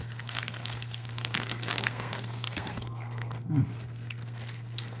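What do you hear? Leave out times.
Crunching and chewing of a Ruffles Baked Flamin' Hot ridged potato chip close to the microphone.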